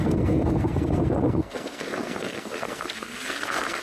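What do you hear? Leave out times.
Street traffic: cars passing one after another, each swelling and fading away, with a quieter lull between them and a few abrupt breaks in the sound.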